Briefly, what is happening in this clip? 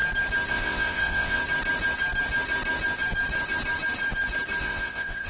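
Loud, fast-pulsing, alarm-like ringing made of several steady high tones.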